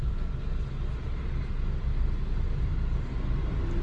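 Steady low mechanical hum in the background, even throughout.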